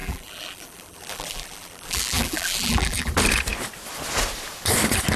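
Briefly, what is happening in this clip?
Two bursts of rustling and handling noise.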